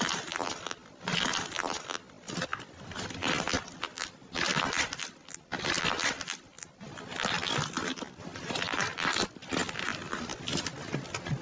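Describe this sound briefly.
Dried clay being squeezed and pulled apart by hand, its hard outer crust cracking and crumbling in repeated crackly, tearing bursts with short pauses between squeezes.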